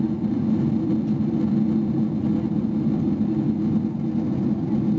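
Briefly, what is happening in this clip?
Steady low drone inside the cabin of a Boeing 777-300ER in flight: its GE90-115B engines and the airflow over the fuselage, heard from a window seat over the wing.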